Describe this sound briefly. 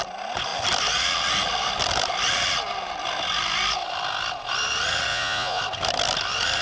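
Onboard sound of a 1/10-scale 2WD electric off-road buggy at racing speed. The electric motor and drivetrain give a whine that rises and falls in pitch with the throttle, over tyre and chassis noise on the dirt track.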